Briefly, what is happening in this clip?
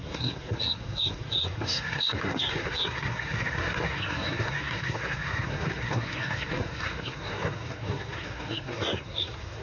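Yellow ducklings peeping in clusters of short, high, falling cheeps, several times over. A hand rustles the straw nest, with a few sharp knocks.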